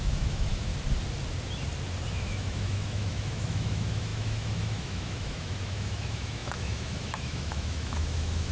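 Steady outdoor background hiss with a low hum underneath. There are faint high chirps about one and a half seconds in, and two sharp clicks about half a second apart near six and a half seconds in.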